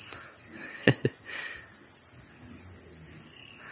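Steady high-pitched trilling of insects, with two quick knocks close together about a second in.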